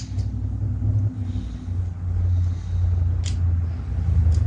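A few small, sharp metallic clicks as parts at a bicycle's rear Nexus hub are handled and hooked in, over a low, steady rumble.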